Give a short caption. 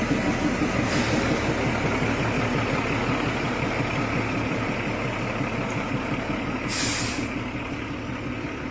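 Narrow-gauge diesel train pulling in.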